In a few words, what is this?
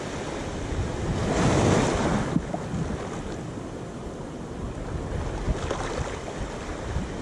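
ocean waves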